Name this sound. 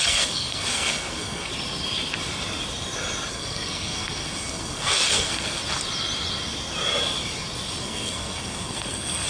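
birds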